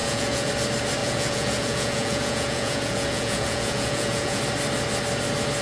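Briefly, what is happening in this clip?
Abrasive rasping as body filler on a car panel is sanded with a dust-extraction sanding pad, over the steady hum of the extraction vacuum.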